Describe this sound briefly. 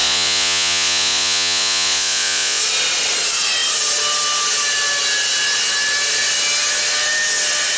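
Evolution Rage 2 multipurpose chop saw cutting through steel frame stock.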